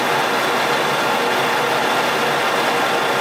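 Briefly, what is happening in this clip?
Metal lathe running steadily while a carbide insert turns a 4140 steel shaft: a constant machine noise with a steady whine running through it.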